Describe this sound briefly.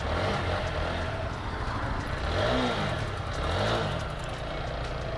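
Motorcycle engine running at low road speed in street traffic.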